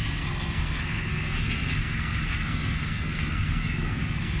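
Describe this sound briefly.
Steady low hum of street traffic and idling engines.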